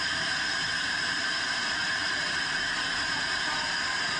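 Steady, loud hiss of air rushing through a hyperbaric diving chamber, even and unbroken.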